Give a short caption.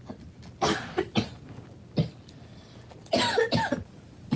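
A young girl coughing several times in short bursts.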